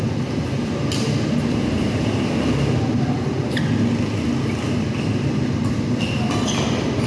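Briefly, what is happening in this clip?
Badminton rally: a few sharp racket strikes on the shuttlecock and short squeaks of shoes on the court over a steady low rumble.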